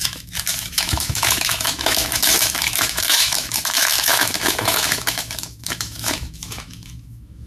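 Foil wrapper of a hockey trading-card pack crinkling and tearing as it is peeled open by hand, stopping about six and a half seconds in.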